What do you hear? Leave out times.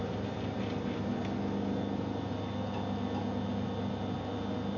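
Steady hum of a Harrison metalworking lathe's electric motor and drive running, with a few light metallic clicks from tools being handled.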